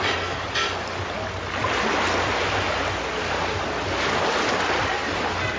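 Small waves washing onto a sandy beach in a steady hiss that surges twice, about two seconds in and more strongly about four and a half seconds in.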